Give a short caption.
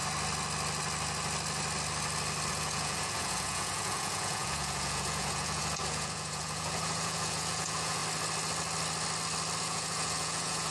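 Six-wheel dump truck's diesel engine running steadily while the hydraulic hoist raises the loaded tipper bed. The engine note dips briefly a few times.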